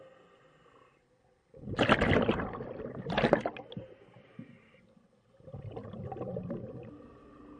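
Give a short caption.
Scuba diver's regulator breathing heard underwater.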